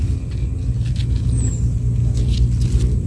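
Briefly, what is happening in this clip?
Ground-cherry plants' leaves and stems rustling as a hand parts them and picks the fruit.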